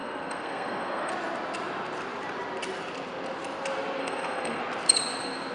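Small clicks and taps of a microscope eyepiece's metal parts being handled and screwed back together. Near the end come two sharp metallic clinks, each ringing briefly.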